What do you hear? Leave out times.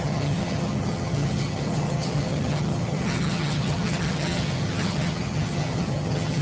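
A 71-605A tram running along the line, heard from inside the passenger car: a steady low rumble of the wheels and running gear, with sharp knocks from the track scattered throughout.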